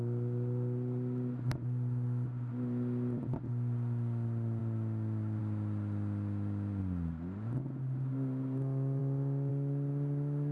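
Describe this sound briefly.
A Mini Cooper race car's engine heard from inside the cockpit, running steadily at moderate revs.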